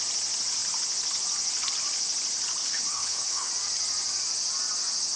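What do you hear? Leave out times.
Steady, high-pitched chorus of insects.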